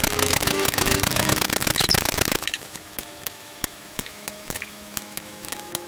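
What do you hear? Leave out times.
Ratchet wrench clicking rapidly while loosening the camshaft bearing-cap nuts on a BMW M50B25 cylinder head.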